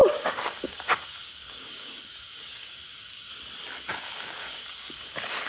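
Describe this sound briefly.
Insects keep up a steady high-pitched chirring in grassy brush at night, with footsteps rustling through tall grass now and then.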